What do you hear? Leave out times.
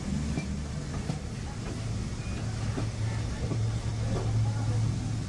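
Passenger train running at speed, a steady low rumble of wheels on rails with a hum from the running gear, heard from the open doorway.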